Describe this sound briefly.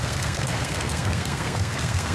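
Steady rain falling in a forest.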